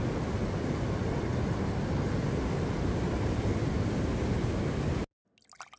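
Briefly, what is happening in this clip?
Mountain stream water rushing and cascading over boulders, a steady loud rush of whitewater.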